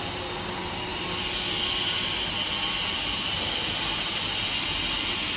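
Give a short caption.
Cable tray roll forming machine running.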